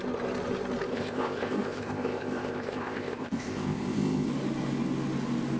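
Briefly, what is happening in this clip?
A steady mechanical hum of a running motor.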